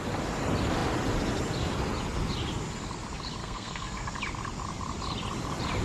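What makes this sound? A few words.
birds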